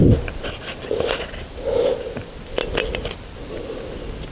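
Handling noise while gear and soil are worked by hand: a dull thump at the start, then scattered scrapes and a few sharp clicks.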